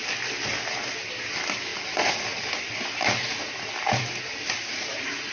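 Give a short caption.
Clear plastic wrap crinkling and rustling as it is pulled off a subwoofer driver, with a few sharp crackles along the way.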